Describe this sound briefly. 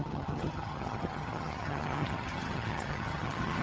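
City street ambience with wind buffeting the microphone.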